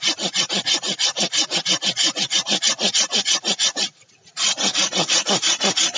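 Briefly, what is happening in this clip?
Hand saw cutting through bamboo with quick, even back-and-forth rasping strokes.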